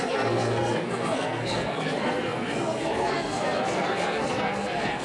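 Several people talking over one another in a large hall: a steady murmur of overlapping conversation.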